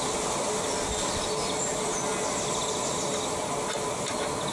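Two light plastic clicks about four seconds in, as the lawnmower's oil dipstick is drawn out of its filler tube, over a faint steady hum.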